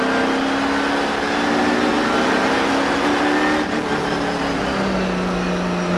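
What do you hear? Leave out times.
Slot car's small electric motor whining, heard from a camera mounted on the car, its pitch rising and falling as the car speeds up on the straights and slows for the turns, over a steady rushing noise of the car running along the track.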